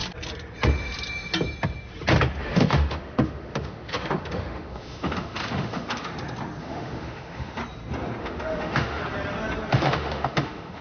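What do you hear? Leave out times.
Hand tools and trim fittings clicking and knocking inside a car's rear cabin as the panels and seat belt mountings are taken off.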